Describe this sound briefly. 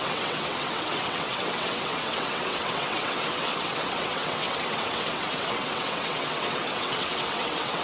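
Steady rain falling, an even hiss with occasional distinct drop taps.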